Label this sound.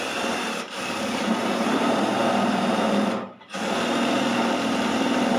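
drill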